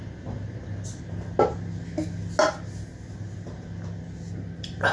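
A man taking a big mouthful of stout and swallowing: two loud sharp clicks about a second apart, then a breathy exhale near the end.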